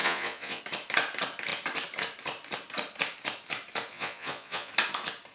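Deck of tarot cards shuffled overhand by hand: a quick, even run of light card clicks, several a second.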